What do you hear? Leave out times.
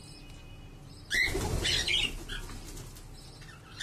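A flock of budgerigars and cockatiels chirping and squawking with many short, high calls.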